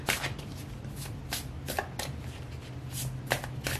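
A tarot deck being shuffled by hand: a run of irregular sharp card snaps and riffles over a low steady hum.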